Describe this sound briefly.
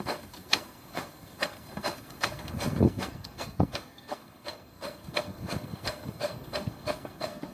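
15-inch gauge miniature steam locomotive, an LNER 04 class 2-8-0 model, passing slowly with its carriages, the wheels clicking over the rail joints in a steady rhythm.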